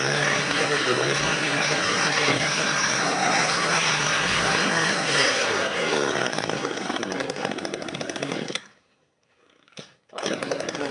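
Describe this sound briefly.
A BigM 20cc two-stroke brush-cutter engine is pull-started and catches straight away.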